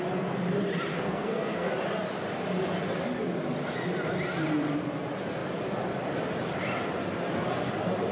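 Radio-controlled drift cars and a radio-controlled truck running on an indoor track: a steady mix of small-motor whine and tyre noise over a loud hall background, with a few brief passes as cars slide by.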